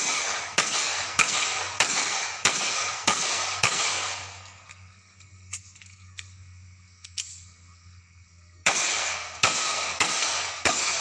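Rapid .45-calibre pistol fire: a string of about eight shots at a steady pace of under two a second, each ringing out briefly, then a pause of about five seconds, then a second string of about six shots at the same pace.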